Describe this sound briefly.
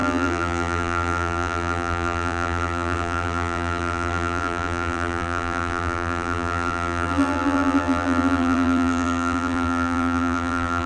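Mack dump truck's diesel engine idling and rumbling steadily as the truck creeps forward.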